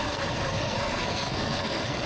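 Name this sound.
bandsaw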